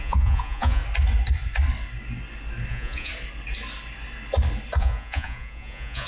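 Irregular clicks and taps of a computer keyboard and mouse as commands are typed and objects are selected. The clicks come in clusters, thickest in the first two seconds and again a few seconds in, some with a dull thud behind them.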